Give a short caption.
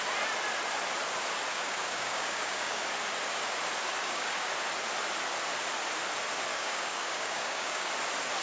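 Mountain stream rushing steadily through a wooded gorge, an even hiss of running water that does not change.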